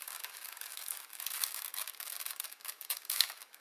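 Clear plastic clamshell packaging being pried open by hand: continuous crinkling and crackling of the thin plastic, with a louder sharp crack near the end.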